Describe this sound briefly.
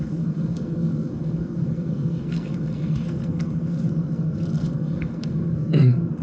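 Small clicks, taps and scrapes of hands working on a GEPRC CineLog35 cinewhoop drone's plastic prop guards and frame.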